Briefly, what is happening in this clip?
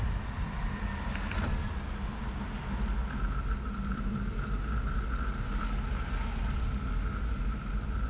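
Wind buffeting the microphone of a bike-mounted camera while riding, a heavy steady low rumble, with road traffic passing now and then.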